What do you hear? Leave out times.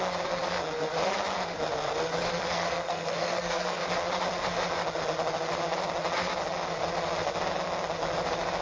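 FPV quadcopter's brushless motors and propellers whining, heard loudly from an action camera mounted on the quad's frame.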